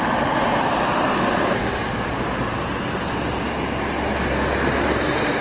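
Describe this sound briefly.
Steady road traffic: lorries and cars driving past on wet asphalt, their tyres hissing on the wet surface.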